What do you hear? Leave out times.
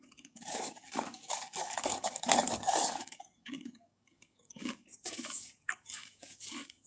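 Close-up crunching and chewing of Mamee Ghost Chili Pepper black crisps.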